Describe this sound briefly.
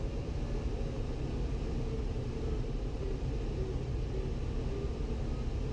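Steady rush of air over a glider's canopy in flight.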